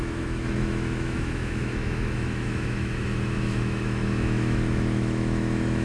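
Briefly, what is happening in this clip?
Motorcycle engine running under way.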